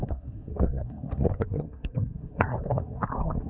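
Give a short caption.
Water splashing and sloshing against a GoPro housing held at the surface, with many irregular knocks and bumps.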